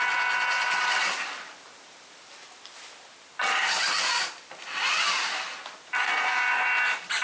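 Small electric motor and gearbox of a WPL D12 1/10 RC pickup whining at its slowest speed setting, in short throttle runs: a steady whine that stops after about a second and a half, a brief burst about three and a half seconds in, a whine that rises and falls, then steady whine again near the end.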